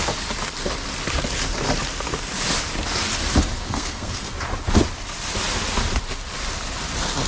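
Plastic trash bags and loose items being rummaged through: continuous crinkling and rustling with irregular small clicks, and a louder knock about three and a half seconds in and again a second and a half later.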